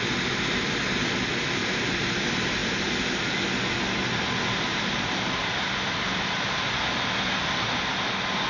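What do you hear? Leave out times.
Bombardier Global 6000's rear-mounted Rolls-Royce BR710 turbofan jet engines running steadily at idle while the jet stands parked.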